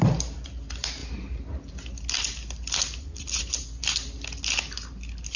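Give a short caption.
Qiyi MS pyraminx being turned through a scramble.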